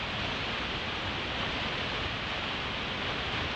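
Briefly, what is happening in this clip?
White water rushing, loud and steady.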